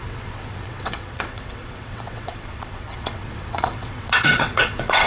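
Light clicks and taps close to the microphone, scattered at first, then a burst of louder clicking and rustling about four and a half seconds in: objects on a table being handled.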